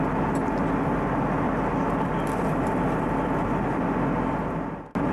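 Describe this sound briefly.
Airbus A320neo cabin noise in flight: a steady rush of airflow and engine noise with an even hum and a mid-pitched whine from the Pratt & Whitney PW1100G geared turbofans.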